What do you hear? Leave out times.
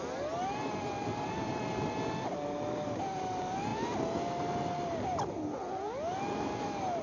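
Suzuki GSF1200 Bandit's inline-four engine running at low speed, its pitch repeatedly rising and falling with the throttle, over a steady rush of wind and road noise.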